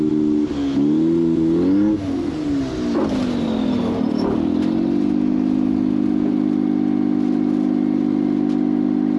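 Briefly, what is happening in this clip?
Light bush-plane propeller engines in a STOL drag race. The engine drone swoops in pitch as a plane passes, holds a steady high pitch at full power.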